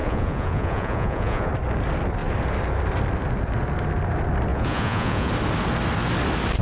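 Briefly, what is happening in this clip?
Steady rush of wind and road noise on a sportbike's onboard camera while riding at speed, with the engine running underneath.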